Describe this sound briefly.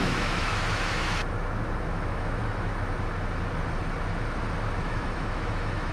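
Steady in-flight cockpit drone of a Piaggio P180 Avanti's twin pusher turboprops on descent: a low engine and propeller hum under a rush of airflow.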